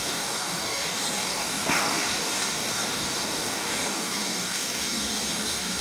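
Harbor Freight electrostatic powder coating gun spraying black wrinkle powder on compressed air: a steady hiss, with one short sharp sound about one and a half seconds in.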